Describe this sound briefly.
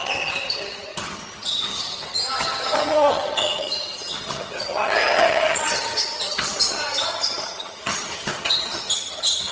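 Live sound of an indoor basketball game in a large sports hall: the ball bouncing on the wooden court with players' voices calling out.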